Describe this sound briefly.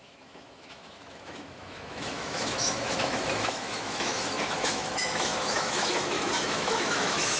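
Diesel locomotive horn on a Norfolk Southern EMD GP38-2 sounds two long blasts.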